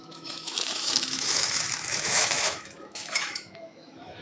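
Thin plastic bag crinkling as wheat flour is shaken out of it onto a plastic plate, for about two seconds, then a brief second crinkle.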